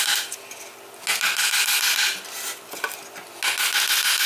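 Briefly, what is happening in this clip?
Wooden mallet driving a steel chisel into pressure-treated lumber, paring out a saw-cut notch in a post: a dozen or so short spells of quick, sharp knocks with pauses between them.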